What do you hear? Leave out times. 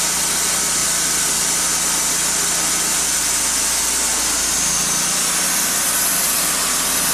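Wood-Mizer LT40 band sawmill running, its engine working under load as the band blade cuts through a cherry log.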